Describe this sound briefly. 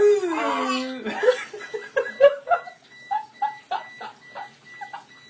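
A man laughing hard in quick repeated bursts.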